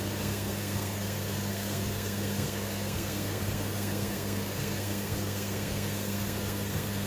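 Steady low electrical hum with a constant hiss underneath, unchanging throughout: background noise from running equipment.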